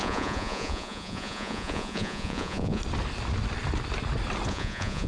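Mountain bike riding fast down a dirt trail: wind rushing over the microphone and a low rumble from the tyres, with scattered short knocks and rattles from the bike over bumps.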